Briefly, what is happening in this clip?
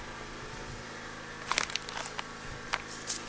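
A steady low hum.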